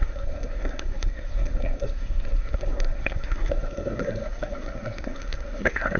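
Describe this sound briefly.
Underwater sound picked up through a GoPro Hero 3's waterproof housing while snorkelling: water sloshing and gurgling around the camera.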